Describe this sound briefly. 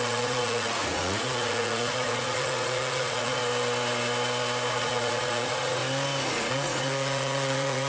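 Husqvarna 365 two-stroke chainsaw ripping lengthwise through an oak log on a Logosol Timberjig mill.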